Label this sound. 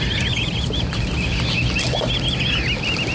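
cygnet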